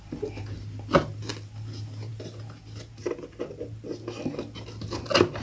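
Hands refitting the back cover of an old active speaker cabinet: scraping and small clicks of the panel and cable being handled, with a louder knock about half a second in and another near the end, over a steady low hum.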